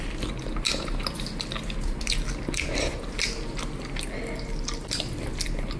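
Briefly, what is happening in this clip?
Dishes and utensils clinking and scraping against each other, many light taps in an irregular run.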